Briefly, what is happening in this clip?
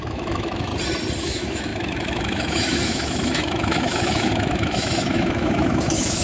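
Class 37 diesel-electric locomotive, with its English Electric V12 engine, running as it approaches and draws alongside, growing steadily louder.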